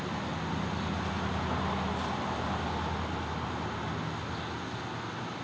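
Steady low mechanical hum, a drone of several low pitches held throughout, slightly louder between about one and four seconds in.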